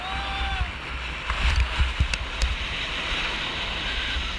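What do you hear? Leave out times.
Skis hissing over snow at speed, with wind buffeting the camera microphone in a steady low rumble and scattered clicks.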